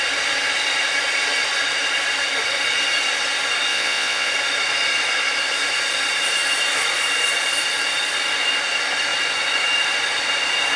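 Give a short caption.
Loaded grain hopper wagons rolling past on the rails: a steady rumble and hiss of steel wheels on track, with steady high-pitched ringing tones above it.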